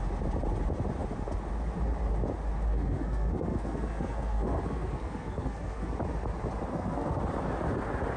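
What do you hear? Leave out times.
Wind buffeting the microphone over the low rumble of road noise in a moving Ford Bronco.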